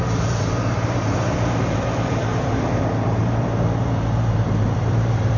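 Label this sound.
truck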